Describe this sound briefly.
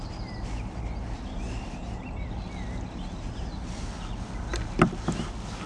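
Outdoor lakeside ambience.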